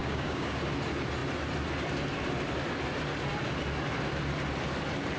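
Steady low rumble under a dense, even wash of background noise, with no single sound standing out: busy street-market ambience.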